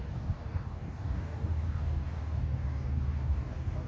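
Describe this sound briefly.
Steady low rumble of street traffic passing by, mixed with wind buffeting the microphone.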